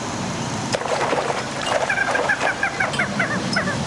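A bird's quick run of short chirps in the second half, over a steady low hum.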